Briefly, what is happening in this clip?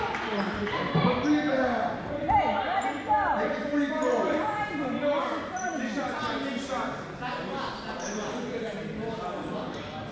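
A basketball is dribbled on a gym floor.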